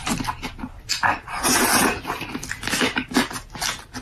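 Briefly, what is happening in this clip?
Close-miked mouth sounds of a man eating raw chili peppers and stewed eggplant: wet smacking and crunchy chewing in quick irregular clicks.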